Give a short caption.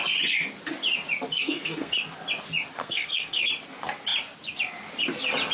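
Young chicks peeping.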